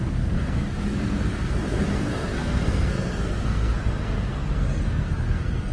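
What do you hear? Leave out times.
Steady city road traffic: a low rumble of vehicle engines and tyre noise from cars and buses passing along a busy boulevard.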